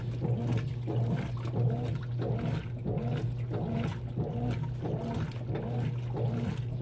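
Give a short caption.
Consul 16 kg top-load washing machine agitating a load of rugs: water sloshing and churning in the tub in a steady rhythm over a constant low motor hum.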